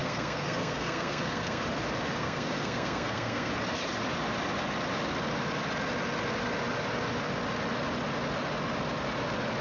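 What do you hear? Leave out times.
Bizon Z058 Rekord combine harvester running close by while harvesting rye: its six-cylinder diesel engine and threshing machinery make a loud, steady noise.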